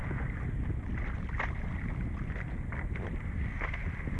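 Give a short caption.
Wind buffeting the microphone of a board-mounted action camera, over water rushing and splashing along a windsurf board under way. The loud rumble runs steadily, with short splashes now and then.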